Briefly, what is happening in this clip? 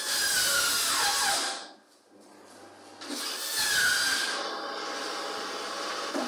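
Meat band saw running with a steady hum.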